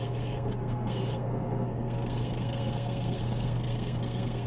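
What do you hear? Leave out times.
Lapidary end lap sander running: a steady electric-motor hum. A hard stone on a dop stick is held against its new, wet sandpaper disc, taking a light cut, with a soft hiss over the hum.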